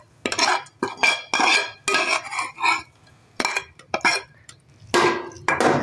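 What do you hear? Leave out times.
Metal spoon scraping and knocking in a metal pot, stirring fried masala into boiled split urad dal.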